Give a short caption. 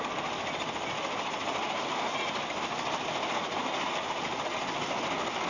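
Large antique gasoline tractors on steel lugged wheels driving past, their engines running with a rapid, even beat.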